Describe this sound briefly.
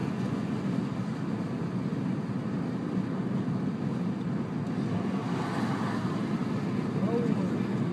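Steady road and engine noise inside a car's cabin at motorway speed.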